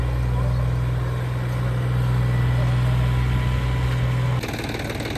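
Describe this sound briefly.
John Deere tractor's diesel engine running steadily as it pulls a disc harrow through the field.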